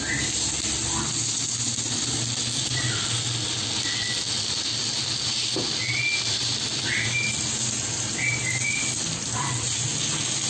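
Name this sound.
frying oil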